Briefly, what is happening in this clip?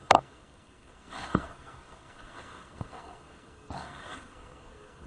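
Handling noise from the camera being moved about: a few sharp knocks.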